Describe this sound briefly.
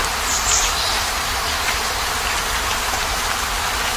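Steady rain falling.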